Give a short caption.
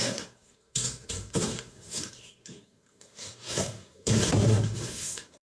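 Unboxing noises: a cardboard box being opened and plastic-wrapped parts pulled out, with rustling of plastic and cardboard and a series of knocks and thumps from handling.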